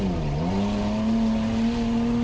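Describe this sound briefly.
Off-road 4x4's engine driving hard along a rough dirt track, heard from inside the cab. Its pitch rises and falls with throttle and gear changes.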